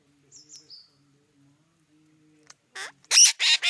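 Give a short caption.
Parakeet calling loudly.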